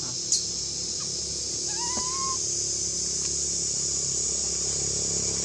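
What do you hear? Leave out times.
Steady high-pitched insect chorus in forest.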